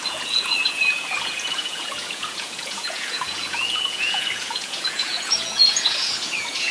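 River water running steadily, with a few short bird calls.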